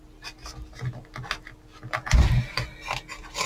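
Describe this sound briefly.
Hands working a ribbon bow on a wooden craft plank: light rubbing and small clicks.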